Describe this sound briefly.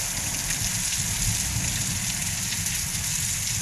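Steady hiss of heavy rain in a strong thunderstorm.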